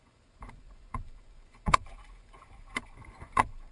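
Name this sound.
fishing tackle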